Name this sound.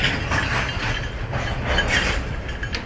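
freight train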